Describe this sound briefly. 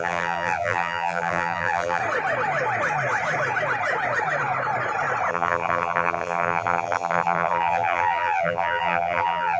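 Siren-style effect tone played loud through banks of horn loudspeakers.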